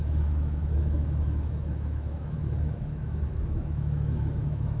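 Steady low rumbling hum of background noise with no speech, level throughout.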